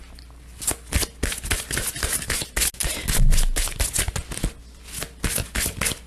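A tarot deck being shuffled by hand: an irregular run of soft card clicks and slaps, with one louder thump about three and a half seconds in.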